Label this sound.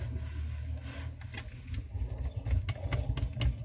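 handling noise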